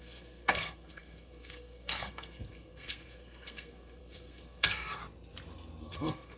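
Metal spoon stirring cabbage and carrots in a frying pan, scraping and clinking against the pan a few times. The sharpest clinks come about half a second in and about four and a half seconds in.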